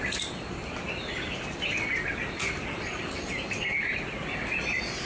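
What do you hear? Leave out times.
A dense, busy chatter of many bird chirps and calls, with now and then a short, sharp higher note standing out above it.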